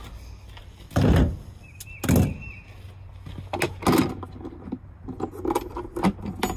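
A plastic storage box being handled: a few separate knocks and clicks from its lid and latch and the tools in hand, followed by lighter ticks near the end. A brief high squeak comes around the second knock.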